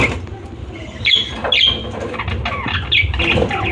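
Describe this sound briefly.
A flock of budgerigars chirping and chattering, with a few louder sharp calls standing out, and wingbeats as birds flutter about the aviary.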